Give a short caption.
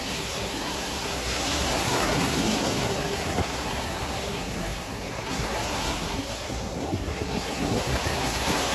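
Ocean surf breaking on a sandy beach.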